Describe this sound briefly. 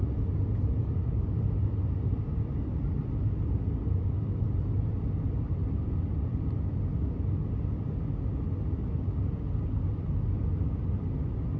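Airbus A319 cabin noise on final approach, heard from a window seat beside the wing and engine: a steady low rumble of the engines and rushing air that keeps on evenly.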